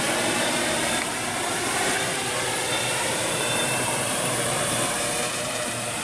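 Tarot T960 hexacopter's six electric motors spinning 18-inch propellers, a loud steady whirring with faint whining tones that shift slightly as the motors adjust, while it hovers close by.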